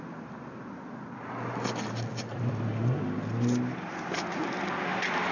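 A car driving past on the street: a low engine tone rises and falls around the middle, and tyre noise builds near the end. There is a sharp click about five seconds in.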